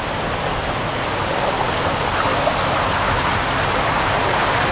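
Steady rushing of running water at a water park, with no strokes or breaks.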